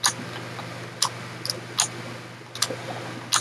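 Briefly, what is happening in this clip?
Computer mouse clicking: about ten sharp, separate clicks at irregular intervals, some in quick pairs, over a faint steady low hum.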